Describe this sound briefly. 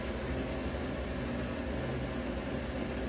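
Taurus 3 diamond ring saw grinding through thick dichroic glass: a low motor hum.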